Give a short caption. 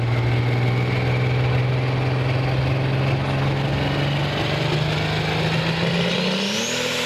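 John Deere super stock pulling tractor engine at full throttle hauling a weight-transfer sled.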